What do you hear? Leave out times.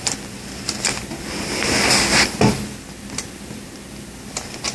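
Paper envelopes crinkling and rustling in a desk drawer as a cat moves about on them.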